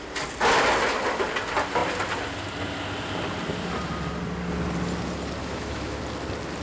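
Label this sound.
excavator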